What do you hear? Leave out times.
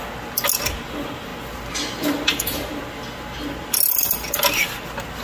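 Hand tools working the threaded gauge-wheel-arm bushing and bolt on a corn planter row unit: short runs of ratchet clicking and scattered metal clicks and clinks.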